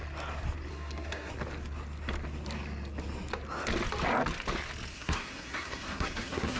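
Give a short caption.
Mountain bike rolling over a rough, rocky trail: tyres crunching on dirt and stones, with rattles and sharp knocks as the wheels hit rocks.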